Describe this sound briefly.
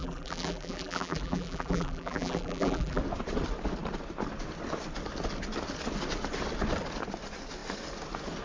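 Mountain bike clattering over a rough trail: a dense, irregular run of knocks and rattles from tyres, chain and frame hitting rocks and roots.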